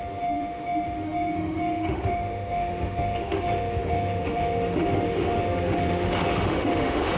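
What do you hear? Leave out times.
Enoden level-crossing warning bell ringing its regular kan-kan clang.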